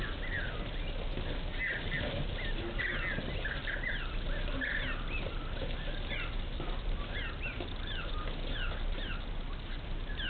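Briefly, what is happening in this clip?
A brood of young quail chicks and Showgirl chicks peeping: many short, high peeps, some in quick clusters, over a faint low hum.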